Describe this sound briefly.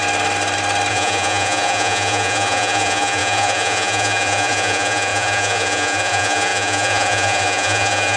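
7x14 mini lathe running, with a steady whine from its motor and gear drive over a low mains hum.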